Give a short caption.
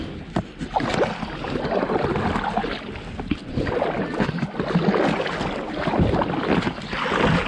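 Kayak paddle strokes splashing and dipping in lake water, one after another at an uneven pace.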